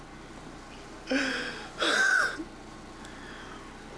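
A man's breathy gasps of laughter, twice, the second louder and sliding in pitch.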